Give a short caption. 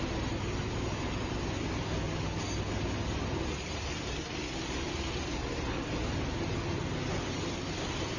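Steady drone of heavy track-laying machinery running in a railway tunnel: a low engine hum under a constant wash of mechanical noise.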